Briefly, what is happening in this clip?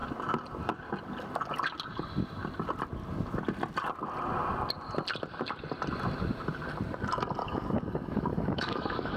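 Underwater sound from a homemade hydrophone lowered into a river: dense crackling and clicking over a steady watery rush, with gurgling and drips.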